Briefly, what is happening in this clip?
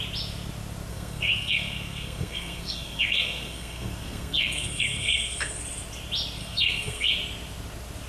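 Wild birds chirping: short, sharp calls in quick runs.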